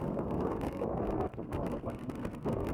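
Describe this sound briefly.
Wind buffeting the microphone of a camera on a moving bicycle: a steady, flickering rush of noise with no break.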